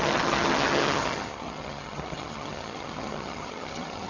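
Steady rushing noise of the river flowing below, dropping to a lower, even hiss about one and a half seconds in, with a couple of faint clicks a little past the middle.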